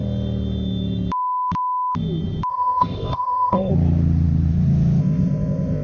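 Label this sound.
engine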